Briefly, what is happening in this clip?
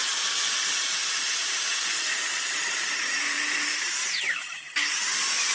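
Miter saw blade cutting through a block of wood.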